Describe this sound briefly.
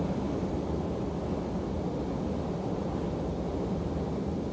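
Chicago CTA rapid-transit train running between stations, heard from inside the car: a steady low rumble.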